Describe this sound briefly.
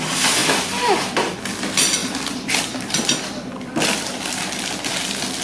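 Clinks of ceramic bowls and a spoon on a metal tabletop and the crinkle of a plastic instant-noodle packet being handled and torn open.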